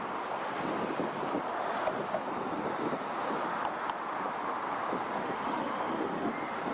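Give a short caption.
Steady street traffic noise with wind on the microphone, and a couple of faint clicks.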